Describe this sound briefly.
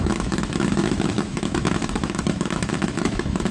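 Daytime fireworks display: a dense, unbroken barrage of rapid bangs and crackling from aerial shells bursting in coloured smoke.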